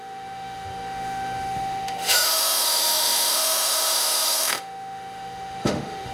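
Cordless drill spinning a wire wheel brush against a steel plate to brush slag off a fresh weld bead. It runs at a steady pitch for about two and a half seconds, starting and stopping abruptly.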